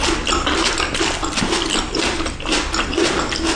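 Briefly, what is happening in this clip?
Close-miked chewing and biting of fresh black grapes, with many short juicy pops and crunches as the grapes are bitten and burst.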